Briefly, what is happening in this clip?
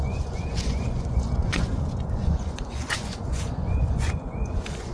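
Cold Steel BMFDS steel shovel blade digging into leaf litter and soil, with irregular sharp chops and scrapes as the blade bites in and lifts dirt.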